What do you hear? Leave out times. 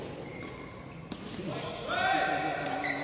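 Badminton rackets striking shuttlecocks in rallies, sharp pops at irregular intervals throughout, with players' voices and calls in between.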